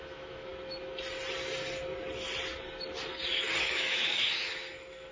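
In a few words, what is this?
metal quenching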